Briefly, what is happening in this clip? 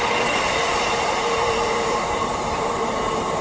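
A Great Western Railway Intercity Express Train passes at speed.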